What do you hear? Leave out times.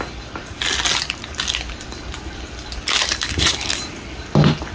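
Clear plastic bag crinkling as it is worked off a paintball marker barrel, in short scattered bursts.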